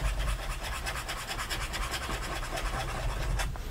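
Fountain pen nib scratching faintly on paper in a quick, even run of strokes as it draws continuous loops, a test of how well the Garant Silka's nib and feed keep up a sustained ink flow.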